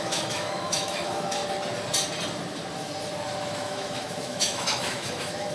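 Scattered metallic clinks and clatter, like metal pots or dishes being knocked, about half a dozen at irregular intervals over a faint steady hum.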